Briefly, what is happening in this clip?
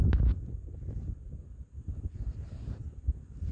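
Wind buffeting a phone microphone.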